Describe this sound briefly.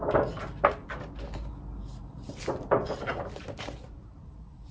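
A stack of large letter flashcards in plastic sleeves being handled and flipped.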